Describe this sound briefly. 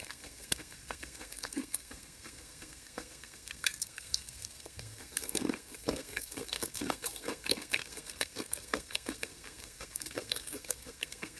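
Wet clay paste being eaten and stirred with a spoon in a glass bowl, close to the microphone: a steady run of irregular wet clicks and smacks from the mouth and the spoon working through the paste.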